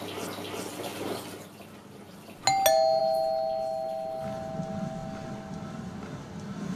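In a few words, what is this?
doorbell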